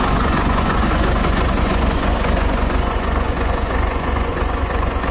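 Ursus C-362 tractor's diesel engine running steadily at a low, even chug, a little louder for a second or two near the start.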